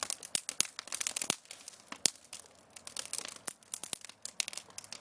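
Fire burning in a metal burn barrel, crackling and popping irregularly with sharp snaps as it throws sparks, easing briefly about halfway through.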